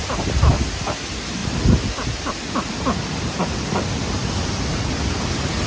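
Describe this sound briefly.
Steady wind blowing through the pond-side vegetation.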